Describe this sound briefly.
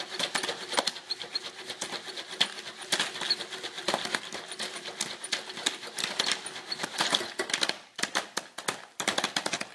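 Popcorn kernels popping rapidly inside a Jiffy Pop foil pan on the electric burner, a dense crackle of sharp pops as the foil dome swells.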